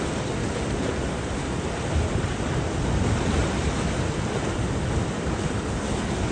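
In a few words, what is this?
ocean waves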